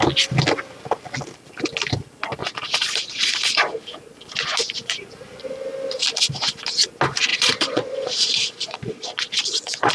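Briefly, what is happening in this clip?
Sheets of origami paper being folded and creased by hand on a tabletop: faint crinkling and rustling, with many light taps and scrapes of paper against the table.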